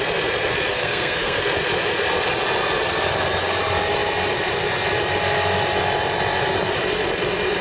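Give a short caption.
Car engine running and tyre and road noise, heard from inside the moving car's cabin, steady with the engine pitch drifting slightly up and down.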